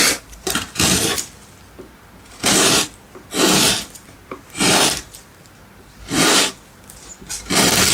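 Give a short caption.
Carving gouge slicing shavings from tulip tree wood by hand.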